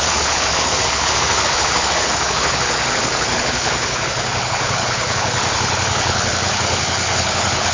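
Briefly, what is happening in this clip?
A 2007 Suzuki SV650S's 645 cc V-twin engine idling steadily.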